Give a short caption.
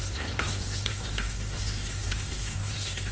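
Breaded lentil croquettes deep-frying in hot oil in a shallow frying pan: a steady sizzle with fine crackling pops throughout. A low steady hum sits beneath it.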